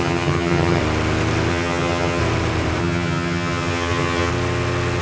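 Engine and propeller of a powered paraglider trike running steadily in flight, with a strong low drone; the pitch eases slightly about halfway through and then picks back up.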